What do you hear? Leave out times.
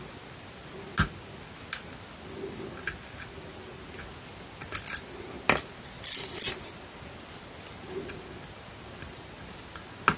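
Sparse, faint metallic clicks and ticks of a lock pick and tension tool working the pins of an ASSA 6000 lock cylinder during single-pin picking.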